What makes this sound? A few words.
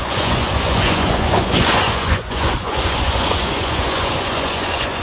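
snowboard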